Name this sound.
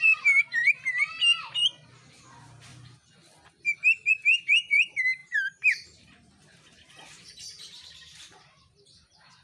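songbird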